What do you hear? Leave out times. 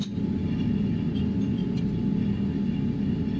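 Steady low rumble of running workshop machinery.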